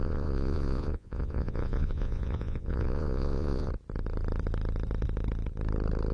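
Tabby cat purring close to the microphone. The purr runs in cycles of about a second and a half, each one breaking off briefly at the turn of a breath.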